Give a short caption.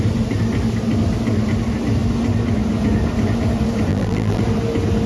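Jet ski engine running steadily, driving water up a hose to a flyboard, heard as a constant steady hum over a wash of noise.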